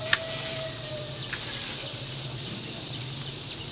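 Steady high-pitched drone of insects, two unbroken tones, with one sharp click about a third of a second in and a few faint ticks later.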